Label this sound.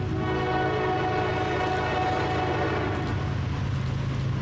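freight train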